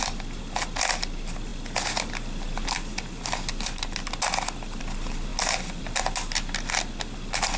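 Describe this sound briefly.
Plastic face-turning octahedron twisty puzzle being turned by hand: a string of sharp, irregular clicks and clacks as its layers are twisted and snap into place. The rapid repeated turns of the r U r' U' sequence swap two center pieces.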